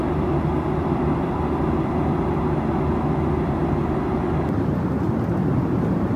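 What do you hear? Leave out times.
Boeing 737-800 jet airliner heard from inside the cabin.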